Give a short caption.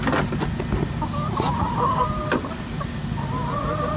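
Laying hens clucking, several drawn-out wavering calls, with a few sharp knocks.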